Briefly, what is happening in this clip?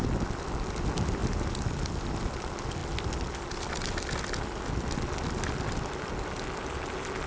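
Riding noise from an e-scooter picked up by a camera mounted low by its front wheel: wind buffeting the microphone and the tyre rolling on a paved forest road, with a faint steady hum underneath and a few small clicks and rattles.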